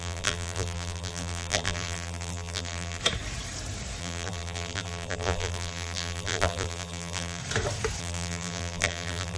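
Pork and garlic sizzling in a pan as they are stirred, with a cooking utensil knocking and scraping against the pan now and then.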